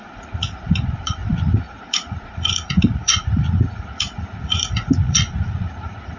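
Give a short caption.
Close-up eating sounds: a hand mixing rice and curry on a plate.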